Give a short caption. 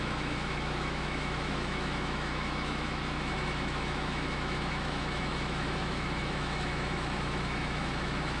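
Woodland Mills HM122 bandsaw mill running.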